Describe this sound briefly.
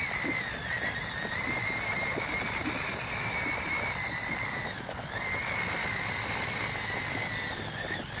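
Small electric drive motor of a homemade radio-controlled model bulldozer whining as it drives over sand.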